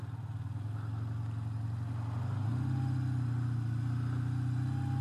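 Motorcycle engine running as the bike is ridden, heard from the rider's seat: a steady low hum that grows a little louder about halfway through.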